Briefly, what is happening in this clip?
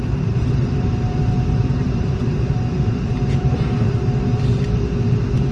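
Steady low rumble and hum inside an Airbus A330's passenger cabin on the ground.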